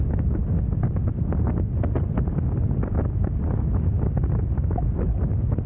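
Wind buffeting the microphone in a steady low rumble aboard a Hobie Tiger F18 catamaran sailing fast, with a constant patter of small splashes and spray as the hulls cut through choppy water.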